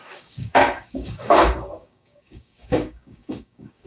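Movement sounds of a solo cane self-defense drill: two sharp, loud rushes of noise about a second in and again half a second later, then a few faint knocks.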